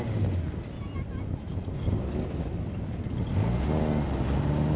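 Rally car engine revving on a gravel stage while the car sits nearly stopped across the road: one rev dies away at the start, and another rises about three and a half seconds in and holds to the end. Wind on the microphone runs underneath.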